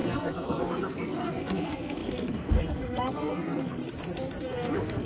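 Open-air market ambience: people talking in the background, with a single low thump about two seconds in.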